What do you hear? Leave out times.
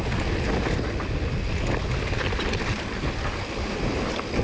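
Mountain bike descending a dry dirt trail: a steady low rumble of wind buffeting the on-bike camera's microphone and knobbly tyres over rough ground, with small rattles and clicks from the bike.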